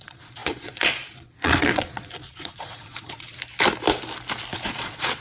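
Clear plastic packaging crinkling and tearing as it is cut with scissors and pulled open, in a run of sharp, uneven crackles. The loudest crackle comes just under one and a half seconds in, with another pair about three and a half seconds in.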